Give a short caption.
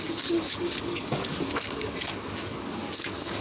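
Scales being scraped off a hilsa fish on a steel plate: a quick, irregular run of short scratchy scrapes and clicks.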